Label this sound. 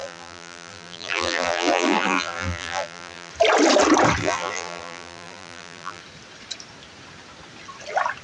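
canoe paddle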